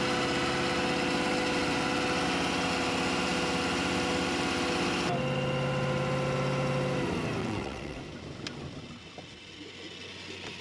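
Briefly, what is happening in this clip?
Brand-new built 350 Chevy V8 marine engine running steadily at a fast idle on its first break-in run.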